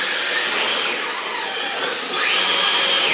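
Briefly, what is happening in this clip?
Electric motors of 1/10 scale RC drift cars whining, the pitch climbing, holding and dropping again several times with the throttle, over a steady hiss of the cars sliding on polished concrete.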